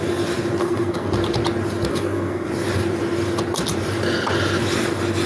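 A quiet room with a few faint, scattered clicks over a low steady hum.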